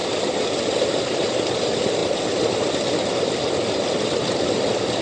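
Water rushing over a small weir into a stream, a steady unbroken rushing noise.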